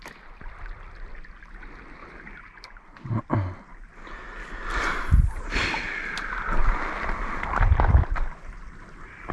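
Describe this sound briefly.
Creek water running steadily.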